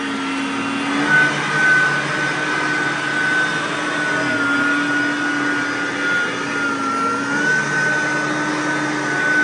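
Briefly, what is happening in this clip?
Riccar R10S SupraLite upright vacuum cleaner running on carpet: a steady motor whine over a lower hum.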